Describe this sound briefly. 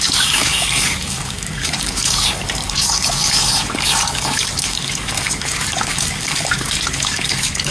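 Salon shower head spraying water through wet hair at a shampoo basin, with the water trickling and splashing into the sink.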